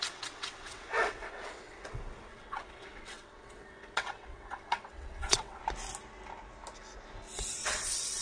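Quick clicks and scattered knocks of a micromotor handpiece being twisted together and its cord plugged into the control unit. About seven and a half seconds in, the brushed micromotor handpiece starts running with a steady high whine that rises slightly, a little noisy because its brushes are newly seated and bedding in.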